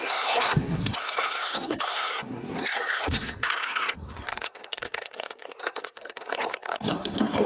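Hand saw cutting through a hardwood block in strokes, then a chisel working a mortise-and-tenon joint, with many short sharp clicks.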